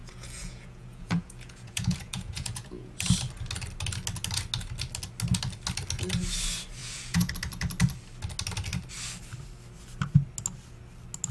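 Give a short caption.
Typing on a computer keyboard: irregular runs of key clicks, with pauses and some louder single taps.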